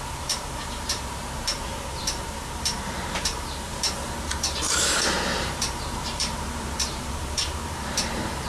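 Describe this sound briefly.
A clock ticking faintly and steadily, with the ticks evenly spaced, and a few short soft rustles in between.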